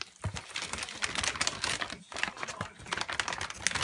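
A large paper bag crinkling and rustling in a dense, rapid crackle as a Norwegian Forest Cat scrambles and pushes around inside it, with a few low thumps. It picks up sharply about half a second in.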